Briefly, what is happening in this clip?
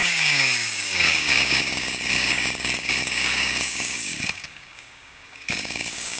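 Small two-stroke brush cutter engine running at high revs.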